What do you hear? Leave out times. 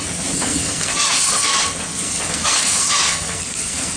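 Small steam locomotive working slowly, heard from its front end.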